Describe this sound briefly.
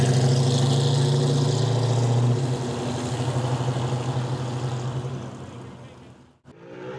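Restomodded 1967 Ford Mustang Fastback's 393 Windsor stroker V8.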